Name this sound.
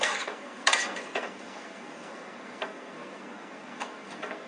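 stirring spoon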